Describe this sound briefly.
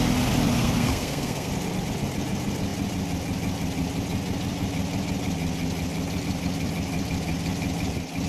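Engine driving a circular sawmill, running steadily with no cut under way.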